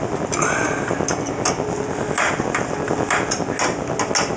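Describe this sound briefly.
Screwdriver tightening the power supply's mounting screws into the back of a computer case: light clicks and ticks at irregular intervals.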